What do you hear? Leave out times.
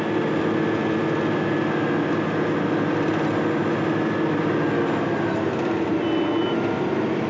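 The 580 hp diesel engine of a Case IH Steiger Quadtrac 580, heard from inside the cab, running steadily under load as it pulls a 16-row strip-till bar.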